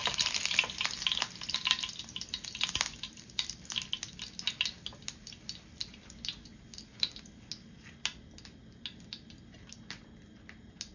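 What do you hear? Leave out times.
An egg frying in hot oil in a nonstick frying pan.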